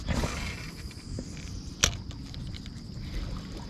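A steady high-pitched insect trill, with a brief rushing noise about half a second in and one sharp knock about two seconds in.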